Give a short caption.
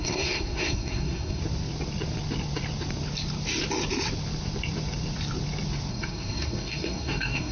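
Oil-splashed wheat noodles slurped from a bowl with chopsticks.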